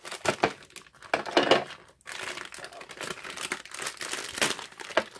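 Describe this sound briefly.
Thin clear plastic bags crinkling and rustling in the hands as they are handled and opened, in dense irregular crackles.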